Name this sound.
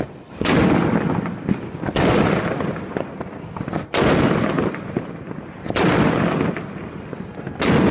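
fireworks cake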